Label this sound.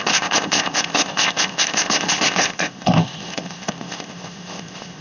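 ratchet wrench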